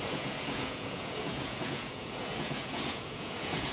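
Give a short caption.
EF210 electric locomotive hauling a container freight train past at speed.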